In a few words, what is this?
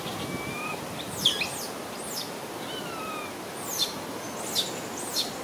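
bird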